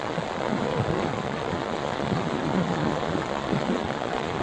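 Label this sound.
creek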